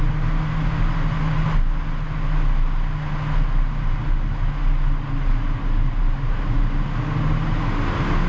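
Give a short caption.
Heavy wind noise on the microphone and rumble from a rough road surface as a Mercedes-AMG A45 is driven fast. The car's turbocharged four-cylinder engine is heard only faintly underneath, its pitch rising and falling several times.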